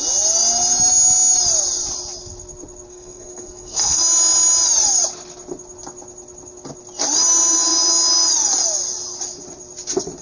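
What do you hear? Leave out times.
Cordless drill-driver backing out the back-cover screws of a CRT television: four runs, each winding up to a steady whine and winding down again.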